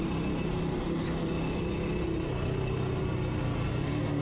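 Motorcycle engine running under way, heard from the rider's position with wind noise over the microphone. The engine note drops a little about halfway through as the bike slows.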